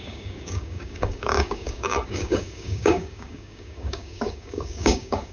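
Hands handling and opening a cardboard diamond-painting kit box: faint scattered scrapes and taps of fingers on the cardboard, with sharper clicks about three seconds and five seconds in.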